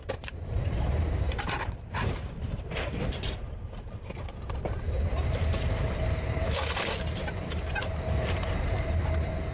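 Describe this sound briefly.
Large porcelain tiles and adjustable pedestals being handled and set down: scattered scrapes, clinks and knocks of tile and metal, with a low rumble coming and going underneath.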